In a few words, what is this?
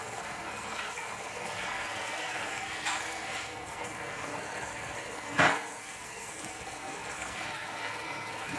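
workshop machinery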